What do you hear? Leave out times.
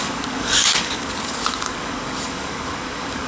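Pages of a spiral-bound sketchbook turned by hand.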